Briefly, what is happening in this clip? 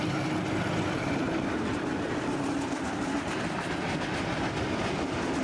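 Ex-DB class 221 (V200.1) diesel-hydraulic locomotive pulling a passenger train away under power, running on its one working engine.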